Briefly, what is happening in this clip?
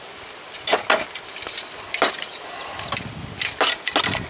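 Metal clicks, clinks and rattles of a hand-held brake-line flaring tool being handled and its yoke cranked down on a brake line.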